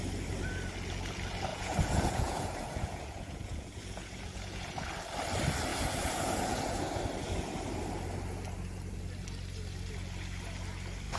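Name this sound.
sea waves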